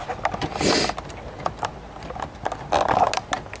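Light plastic clicks and rattles of LEGO pieces being handled as the model's crane is lowered, with a short rustle about a second in and a quick run of clicks near the end.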